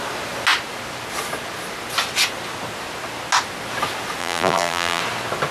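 Sharp clicks of the steampunk lamp's switch as it is pressed to step through the RGB light colours, two loud ones about three seconds apart with softer clicks between them. Near the end a brief rustle and knock as the lamp body is handled.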